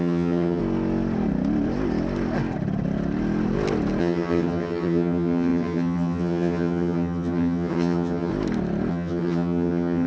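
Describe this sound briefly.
Yamaha motorcycle engine running under the rider as it crawls over a rocky dirt track, its revs rising and falling.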